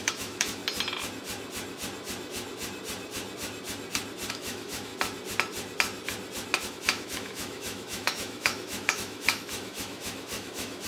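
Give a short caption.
A power hammer pounding a red-hot steel bar in rapid, steady blows.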